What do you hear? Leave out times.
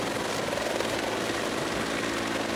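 Military utility helicopter's rotor and turbine running loudly as it lifts off and climbs away, with a steady rotor beat.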